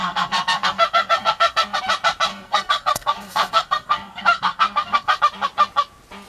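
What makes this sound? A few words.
animal call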